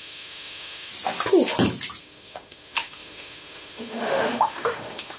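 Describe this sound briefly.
Water running into a bathtub.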